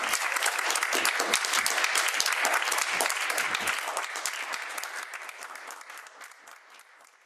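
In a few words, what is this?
applause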